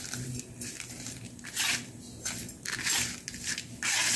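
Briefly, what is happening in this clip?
Perforated steel skimmer scraping and pressing air-fried bitter gourd (karela) slices across parchment paper on a baking tray.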